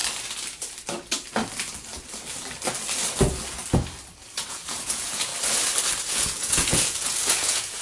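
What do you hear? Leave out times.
Clear plastic wrapping crinkling and rustling as it is pulled off a cutting machine, with many small clicks and a few dull knocks.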